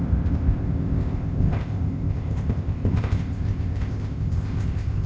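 Bus engine running under way, heard from inside the bus, with ride rattles. The engine note drops about halfway through, and there is a single knock about three seconds in.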